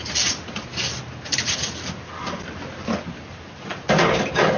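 Kitchen knife slicing through an onion held in the hand, faint crisp cuts about two or three a second, followed by a louder rustling near the end.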